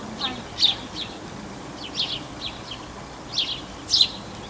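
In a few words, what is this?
bird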